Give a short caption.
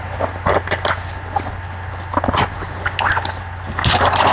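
Cardboard trading-card box being opened and handled by gloved hands: flaps and inner box scraping and knocking, with the packs rustling as they are slid out and stacked, in a string of sharp crackles and taps with a few longer rustles.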